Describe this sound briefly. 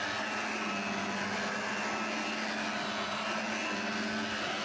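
1988 Royal 501 metal hand vacuum's small one-speed motor running with a steady hum and rush of air as it is worked over carpet.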